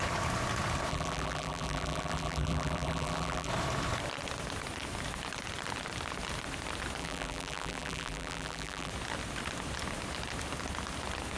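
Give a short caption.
Rain pattering.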